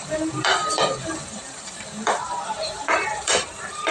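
A wooden spoon scraping and knocking against a dish as beans are tipped into a cooking pot, about half a dozen sharp knocks, with faint sizzling from the pot underneath.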